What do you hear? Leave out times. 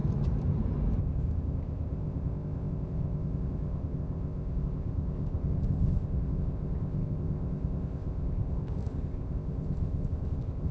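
A car driving along city streets: a steady low rumble of engine and road noise, with a few faint ticks.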